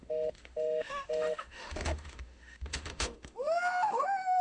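A telephone line's busy tone: three short beeps of two steady tones sounding together, heard once the prank call has hung up. A few sharp clicks follow, then near the end a man's voice drawing out "Awwwww yeah".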